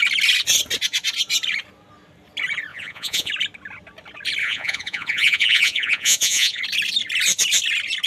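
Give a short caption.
Several budgerigars chattering and chirping, a fast warbling run of chirps and squawks that swells and fades in bursts.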